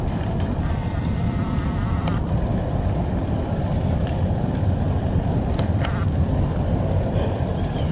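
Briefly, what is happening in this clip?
Steady high-pitched chorus of insects, with a low rumble underneath and a few faint clicks.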